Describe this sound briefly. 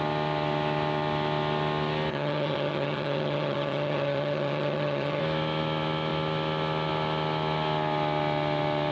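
Yamaha 40 hp outboard motor running at high revs, pushing a speedboat at speed, with water rushing past the hull.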